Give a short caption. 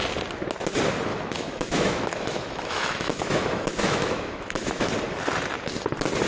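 Fireworks going off overhead.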